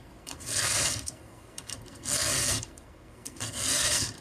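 A flat file rasping across a chainsaw chain's teeth in a vise: three forward strokes about a second and a half apart, with light clicks of the file between strokes.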